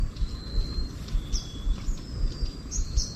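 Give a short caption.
Wild birds calling.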